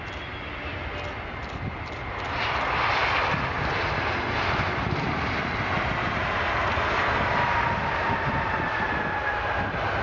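Airbus A320neo jet engines on a landing rollout on a wet runway. The sound grows louder about two and a half seconds in and stays loud, and an engine whine falls in pitch near the end.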